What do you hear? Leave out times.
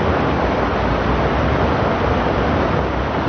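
Steady rush of a mountain stream flowing over rocks, an even wash of water noise without a break.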